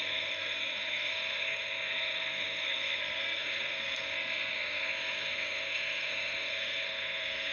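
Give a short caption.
Gas torch flame hissing steadily while gold foil is burnished onto the heated copper cabochon.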